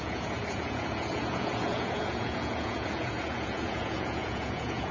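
Heavy diesel engines running steadily under load as a big four-wheel-drive tractor on dual wheels tows a truck through mud by a strap.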